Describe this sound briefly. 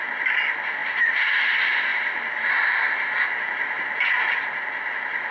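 Model MP15 switcher locomotive's MRC sound decoder playing diesel engine sound through its small onboard speaker as the locomotive creeps along. Several short noisy swells come over the steady engine sound.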